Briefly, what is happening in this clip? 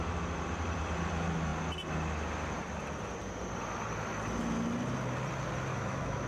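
Diesel engines of Ford farm tractors running at low speed as the tractors drive past one after another.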